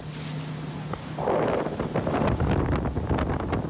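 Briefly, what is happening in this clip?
Wind buffeting the microphone in uneven gusts aboard a moving rigid inflatable boat, over the rush of water along the hull and the low hum of the boat's motor.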